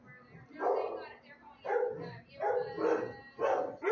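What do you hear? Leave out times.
Shelter dogs barking over and over, loud.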